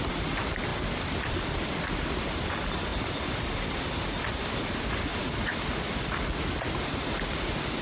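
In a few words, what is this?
insect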